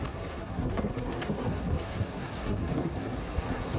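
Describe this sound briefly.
Wind rushing over the microphone and tyre noise of a bicycle rolling on a paved road.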